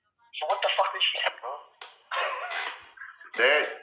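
Speech only: voices talking over a live-stream call, starting about half a second in after a brief near silence.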